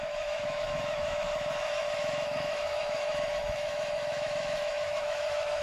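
Toy remote-control road roller running over soil, with a steady high whine and a grinding noise under it throughout.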